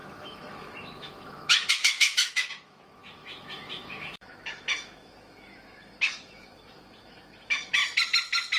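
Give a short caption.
A male oriental pied hornbill calling.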